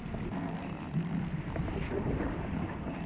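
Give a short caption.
Wind buffeting the microphone over the wash of sea water and the running of a boat, with a few faint ticks.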